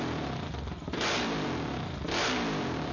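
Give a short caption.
KTM 690 LC4 big single-cylinder engine revved through a Leo Vince SBK slip-on exhaust.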